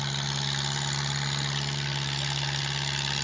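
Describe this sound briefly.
Farmall 230 tractor's four-cylinder gasoline engine running steadily at one constant pitch.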